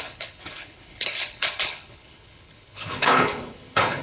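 A metal griddle spatula clicking and clanking against a steel griddle top, with a few light knocks early on and a louder clatter about two and a half seconds in.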